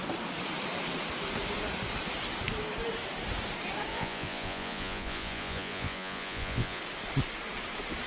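Steady rushing of a mountain stream running through a gorge, with faint voices in the distance and a few soft low bumps.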